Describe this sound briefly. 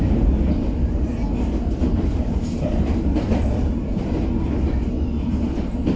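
London Underground District line S7 Stock train running between stations, heard from inside the carriage: a steady, heavy low rumble from the wheels and running gear, with scattered clicks of the wheels over rail joints.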